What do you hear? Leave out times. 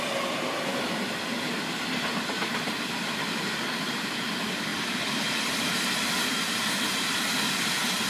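Pacific National TT-class diesel locomotive passing close at speed.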